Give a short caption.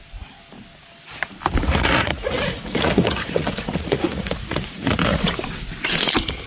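Knocks, bumps and scuffs of a person shifting about on a plastic sit-on-top fishing kayak while leaning over the side.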